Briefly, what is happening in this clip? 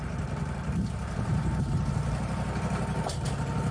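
Engine of a Wood-Mizer LT40 hydraulic portable band sawmill running steadily.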